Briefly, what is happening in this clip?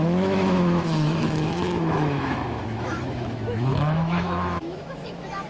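A rally car's engine revved hard on a gravel stage, its note climbing and dropping again and again through gear changes and lifts.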